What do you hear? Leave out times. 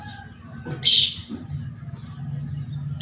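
Outdoor birdsong.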